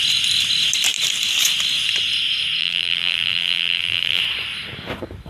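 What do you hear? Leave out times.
Night-time chorus of crickets or similar insects.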